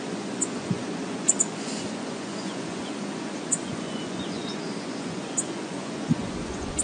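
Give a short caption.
Steady outdoor background noise from the lakeshore.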